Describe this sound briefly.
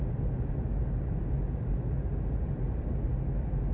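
Steady cabin noise of an Airbus A320 airliner in descent: engine and airflow noise heard inside the cabin, a low, even sound that holds unchanged throughout.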